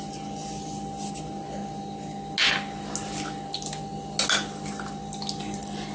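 A metal spoon stirring salt into thick yogurt-and-spice chicken marinade in a plate. The spoon clicks sharply against the plate a little under two and a half seconds in, then taps lightly twice about a second and a half later.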